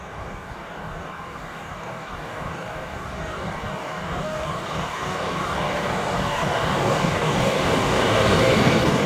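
A Class 153 single-car diesel multiple unit approaching and passing close by. The rumble of its diesel engine and wheels on the rails grows steadily louder, peaks about eight and a half seconds in, then cuts off suddenly.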